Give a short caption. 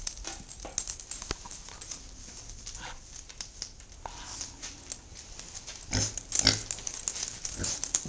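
Pot-bellied pig rustling through straw bedding and stepping out with its trotters clicking and scuffing on a concrete floor, a run of short sharp clicks and rustles.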